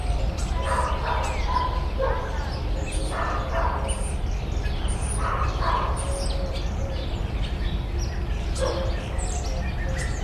Ciampino, Italy - Side street, late morning
Sony PCM D100
Ciampino RM, Italy, 12 February 2018, 21:51